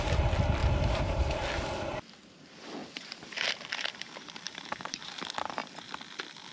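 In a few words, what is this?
campfire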